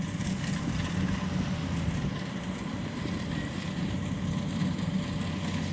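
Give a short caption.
Engine of a tracked rice carrier, loaded with sacks of paddy, running steadily as it climbs a slope.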